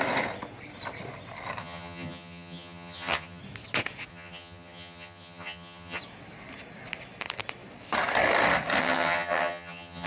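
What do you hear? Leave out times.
Plastic toy dump trucks being handled and pushed across a hard floor: a few sharp plastic clicks and knocks.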